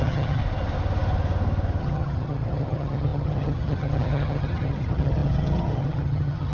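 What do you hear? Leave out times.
Street ambience on a dusty town road.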